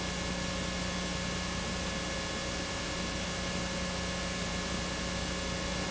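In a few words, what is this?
tape hiss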